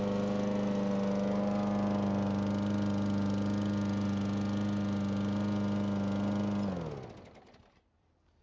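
Craftsman 21-inch push mower's flathead engine running at a steady speed, then shut off about six and a half seconds in, its pitch falling as it spins down to a stop.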